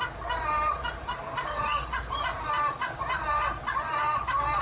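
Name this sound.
chicken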